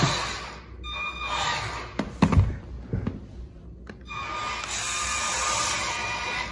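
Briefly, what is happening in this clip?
Small electric motor and gearbox of a cheap 4x4 RC truck whining as the truck drives, in several bursts with short pauses between them.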